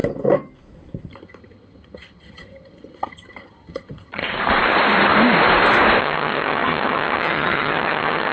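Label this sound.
hiss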